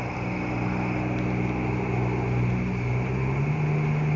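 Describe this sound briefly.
An engine running steadily.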